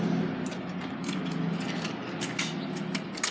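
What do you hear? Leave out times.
A car passing on the street.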